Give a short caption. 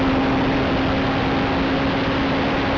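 Onboard sound of a radio-controlled model plane in flight: its motor and propeller drone loudly at a nearly steady pitch, under heavy wind rush on the microphone.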